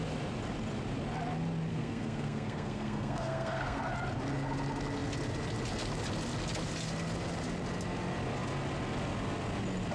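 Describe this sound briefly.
Porsche 924S's 2.5-litre inline-four engine under hard driving, heard from inside the cabin, its note rising and dropping again and again as the car accelerates, brakes and shifts through an autocross course, over steady road and wind noise.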